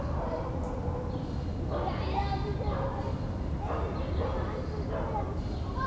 church bells, kids from the nearby playground, wood cutters cutting wood, barking dog
the city, the country & me: august 3, 2011
Berlin, Germany, 3 August 2011, 17:48